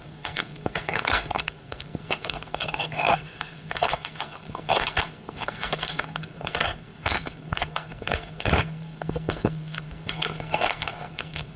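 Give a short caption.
Thin metal tool scraping and digging pressed highlighter powder out of a plastic compact: an irregular run of crumbly scratching and sharp clicks as the tool catches the pan edge.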